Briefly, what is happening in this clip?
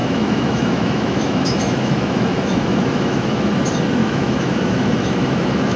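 Steady cabin noise of a 2020 Nova Bus LFS city bus under way, engine and road rumble with a few sharp clicks from the body.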